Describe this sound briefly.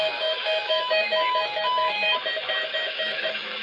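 Several NOAA weather alert radios beeping their alert tones at once, rapid repeated beeps at different pitches overlapping, set off by a Required Weekly Test.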